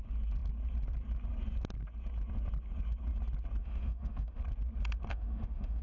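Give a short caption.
Wind buffeting the microphone of a handlebar-mounted action camera on a moving mountain bike, a steady heavy rumble, mixed with the knobby tyres rolling over a dirt trail. Occasional clicks and rattles from the bike jolting over bumps.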